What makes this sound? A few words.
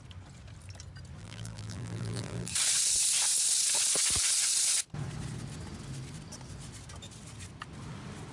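spray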